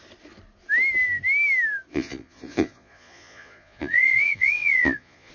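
A man whistling to call chickens in: two whistled phrases, each two rising-and-falling notes, about a second in and again about four seconds in. A few short knocks fall between them.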